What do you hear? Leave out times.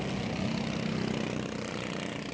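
Small engines of junior sprint race cars running steadily as the cars lap the dirt oval.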